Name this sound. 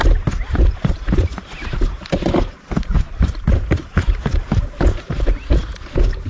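bicycle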